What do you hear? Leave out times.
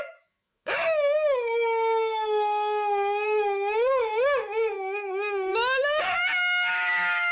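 Husky howling in long, wavering calls.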